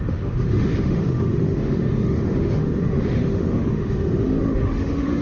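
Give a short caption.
Yamaha YZ 250cc two-stroke dirt bike engine running under way on a motocross track.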